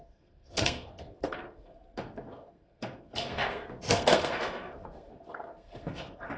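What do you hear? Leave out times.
Foosball table in fast match play: irregular sharp knocks and bangs as the ball is struck by the plastic men and rods slam against the table.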